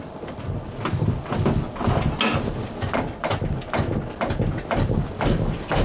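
Footsteps walking at about two steps a second, short knocks with a dull thump beneath each, starting about half a second in.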